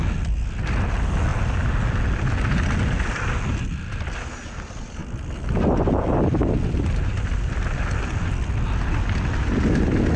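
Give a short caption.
Wind rushing over the mic of a body- or helmet-mounted camera on a fast downhill mountain-bike run, over the tyres rolling on a dirt trail.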